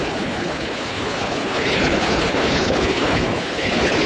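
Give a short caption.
Ocean surf breaking on a beach.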